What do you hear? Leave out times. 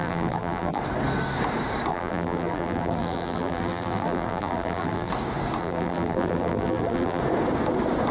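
InterCity 125 Mark 3 passenger coaches rolling slowly along a terminus platform: a steady wheel-and-track rumble with occasional clicks over rail joints.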